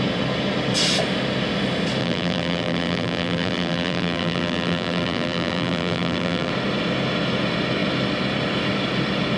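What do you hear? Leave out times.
John Deere tractor's diesel engine running steadily under load while its hydraulic high-dump wagon raises and tips a load of chopped corn silage into a dump truck.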